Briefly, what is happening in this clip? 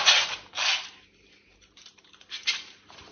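Border terrier's front paws scrabbling against skateboard grip tape stuck to a chopping board.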